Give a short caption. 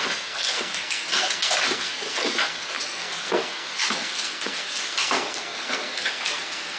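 Kitchen work: frequent irregular clicks and knocks of utensils over a steady sizzling hiss.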